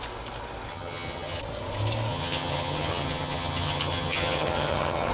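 A few light metallic clicks and clinks from a brake caliper and pad bracket being handled, over a steady low rumble that grows louder about one and a half seconds in.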